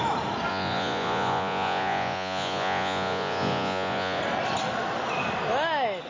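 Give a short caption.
Basketball dribbled on a hardwood court, with sneakers squeaking in many short rising and falling squeals and background voices from players and onlookers.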